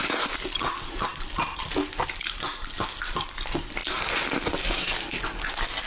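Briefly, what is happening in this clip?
Close-up crackling, tearing and clicking of seafood shells being cracked and peeled by hand, with irregular sharp clicks throughout.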